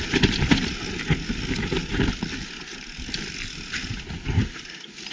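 Mountain bike riding down a rough dirt trail: tyre noise with rapid knocks and rattles from the bike over roots and rocks, plus low rumble on the microphone. It is busiest in the first half, eases off, then gives one heavier knock near the end.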